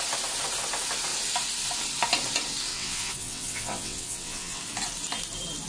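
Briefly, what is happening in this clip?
Garlic and sliced red onion sautéing in hot oil in a nonstick frying pan, a steady sizzle. A spatula stirs and scrapes through them.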